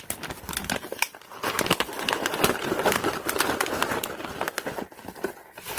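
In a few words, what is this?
plastic bag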